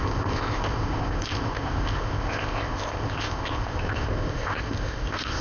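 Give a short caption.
Close-miked chewing of fried spring rolls (lumpiang shanghai) and roast chicken: wet mouth noises with many sharp little crunches and clicks.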